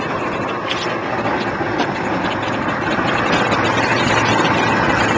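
Twin outboard motors on a Contender 27 centre-console boat idling steadily, with a single sharp knock about one and a half seconds in.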